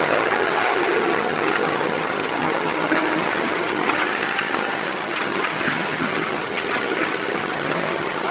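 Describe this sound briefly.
Steady splashing of a child swimming through pool water, kicking with swim fins and stroking with the arms.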